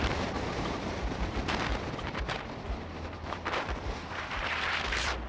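Wind rushing over the microphone and road noise from a moving car, with a low rumble. It swells in gusts, the longest and loudest near the end, which cuts off abruptly.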